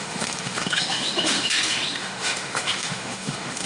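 A horse galloping on a dirt arena: irregular hoofbeats, with a sharper knock a little under one and a half seconds in and a few short high chirps before it.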